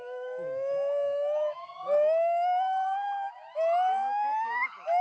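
Male white-cheeked gibbon singing: a series of about four long rising whoops, each climbing in pitch, the notes getting shorter and quicker and the later ones turning warbly.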